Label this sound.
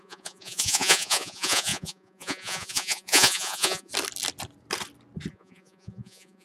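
foil wrapper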